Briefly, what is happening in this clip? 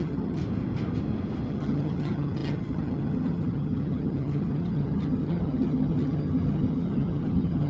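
Container wagons of a long intermodal freight train rolling past on the mainline: a steady rumble of steel wheels on rail.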